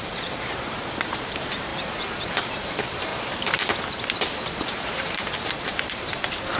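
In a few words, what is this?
clicks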